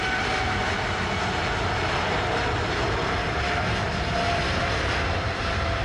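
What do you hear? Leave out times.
Boeing 787-9's Rolls-Royce Trent 1000 jet engines spooling up to takeoff power.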